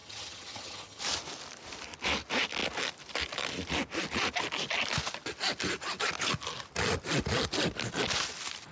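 Curved-blade hand pruning saw cutting through a dead wooden branch in quick back-and-forth strokes. The sawing starts about two seconds in and stops just before the end.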